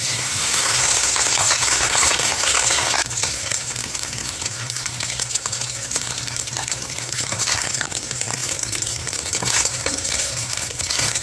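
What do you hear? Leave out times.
Food frying and sizzling in a pan, a dense crackling hiss.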